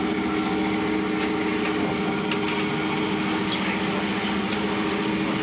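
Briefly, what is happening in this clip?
Fishing boat's engine running steadily, a constant even hum, with a few faint knocks.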